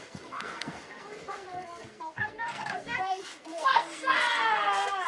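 Children's voices at play, calling and shouting over one another with no clear words, louder in the second half and ending in one long held call.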